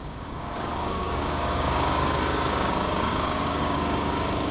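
A machine's motor running steadily, a loud mechanical drone with a hum under it, growing louder over the first second or two and then holding.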